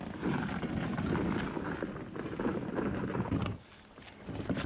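Rough rubbing and bumping handling noise as the Flycraft inflatable boat is manhandled down a dirt bank, mixed with footsteps; it drops away briefly just before four seconds in, then resumes.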